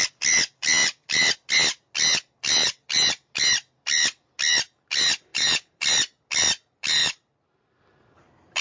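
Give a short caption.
Sun conure screeching.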